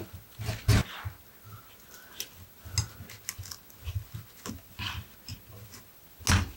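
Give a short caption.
Bonsai hand tools working the trunk of a small conifer: irregular clicks, scrapes and sharp snaps as bark and stubs are stripped and cut with a carving tool and a knob cutter.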